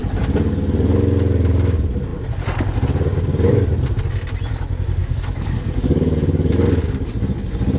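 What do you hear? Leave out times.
Polaris RZR XP 1000 side-by-side's twin-cylinder engine working at low speed, its pitch rising and falling as the throttle is fed on and off while crawling over rock. Scattered knocks and scrapes of the machine on the rocks come through the engine sound.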